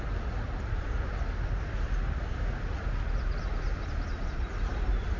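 Steady outdoor background of low rumble and hiss, with a bird's quick run of high chirps about halfway through and another high bird call near the end.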